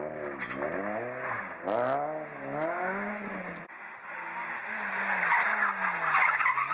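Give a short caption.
Rally cars taken hard through a tight bend one after another, engines revving up and falling back again and again through the gear changes, with tyre squeal and skidding.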